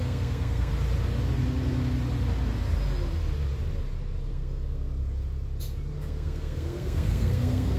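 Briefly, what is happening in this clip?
Alexander Dennis Enviro 400 double-decker bus's diesel engine and drivetrain heard from inside the passenger saloon while driving, a steady drone with pitched tones that fall and rise.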